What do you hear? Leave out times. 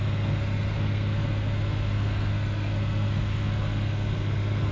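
Diesel engine of a crawler pulling a tile plow through the ground, heard from inside the cab as a loud, steady low drone under constant load.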